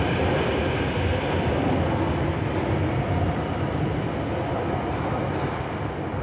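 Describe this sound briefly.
CAF-built Frota P metro train pulling out of the station and running away down the track.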